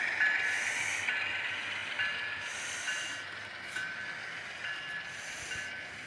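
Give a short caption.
Model train running around a tabletop layout.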